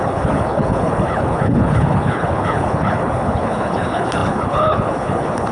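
Wind rumbling on the microphone over an open cricket ground, with a run of short repeated bird-like calls early on. About four seconds in there is a single sharp knock, and just after it a short honk-like call.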